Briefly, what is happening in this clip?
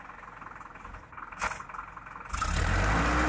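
Sonalika tractor's diesel engine labouring up a rocky off-road slope.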